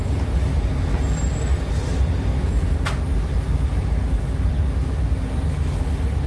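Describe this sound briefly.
Steady low rumble of a rotary flatbread oven and the bakery's machinery running.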